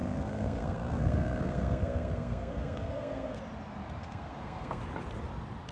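A motor vehicle driving past on a city street: engine and tyre rumble with a steady whining tone that swells and fades, loudest about a second in.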